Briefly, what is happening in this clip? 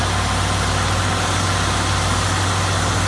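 Hyundai 140LC-9R tracked excavator's diesel engine running steadily close by, a constant low hum with no sharp knocks or changes.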